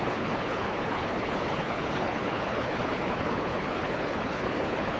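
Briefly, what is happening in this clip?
Whitewater rapids of the Niagara River rushing over rock ledges and standing waves: a steady, unbroken rush of water.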